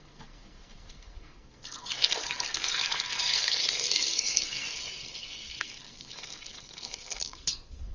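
Water poured from a metal jug onto potatoes in a ceramic pot, a steady splashing pour that starts about one and a half seconds in and lasts about five seconds. A low rumble follows near the end.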